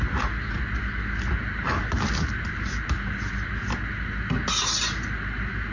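Metal spoon clinking and scraping lightly as chocolate filling is spread over a wafer sheet, with scattered small taps and a brief louder scrape about four and a half seconds in.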